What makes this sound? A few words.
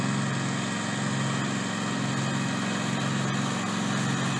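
lawn mower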